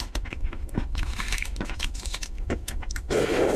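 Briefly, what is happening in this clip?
Cooked eggshells cracking and being picked off with fingernails: a dense, irregular crackle of small sharp clicks, with some chewing in between.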